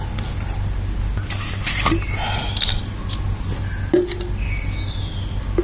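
Hands handling a clear plastic bottle and its screw cap on a tiled floor: scattered plastic clicks and knocks, the sharpest about three and a half seconds in, over a steady low hum.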